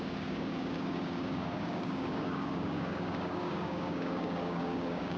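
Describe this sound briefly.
Steady drone of North American SNJ trainers' Pratt & Whitney R-1340 Wasp radial engines and propellers in level formation flight.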